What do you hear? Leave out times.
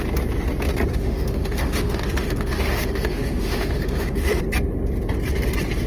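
Steady low rumble of a car cabin, with scattered light rustles and clicks as takeout bags and food containers are handled.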